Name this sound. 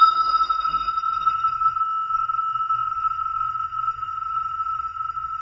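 bell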